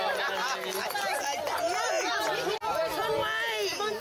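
Several voices talking over one another in an excited crowd of children and adults, with a brief dropout near three seconds in.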